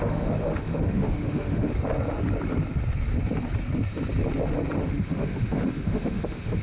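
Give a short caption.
Wind buffeting the camera microphone over the continuous rumble and rattle of a full-suspension mountain bike rolling over a dirt singletrack, with frequent small knocks from roots and rocks.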